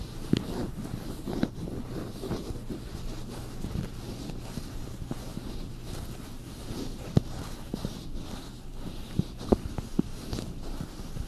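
Close-miked ASMR trigger sounds: a run of irregular soft clicks and pops, a few of them sharper, over a steady low hum.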